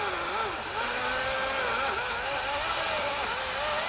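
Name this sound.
chainsaw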